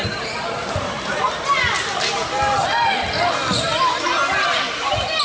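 A basketball being dribbled on a court floor, with irregular thumps every half second to a second, while voices call out over it.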